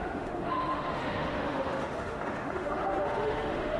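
Indistinct voices and calls echoing around a large sports hall, with no single speaker clear, over a steady murmur of the crowd.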